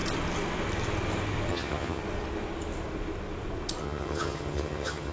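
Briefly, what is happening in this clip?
A person chewing mouthfuls of rice pulao eaten by hand.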